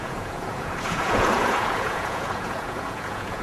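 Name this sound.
ocean waves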